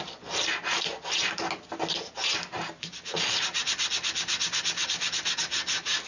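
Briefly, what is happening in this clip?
Hand-working of the edge of a small wood-backed dollhouse roof piece on a wooden block.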